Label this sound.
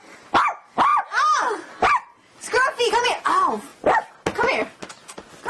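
barking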